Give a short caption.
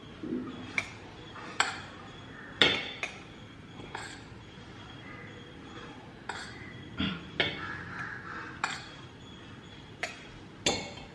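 A spoon clinking and tapping against a stainless steel puttu tube while puttu flour is spooned into it: about a dozen sharp metallic clinks at uneven intervals.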